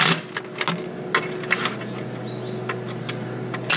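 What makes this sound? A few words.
impact wrench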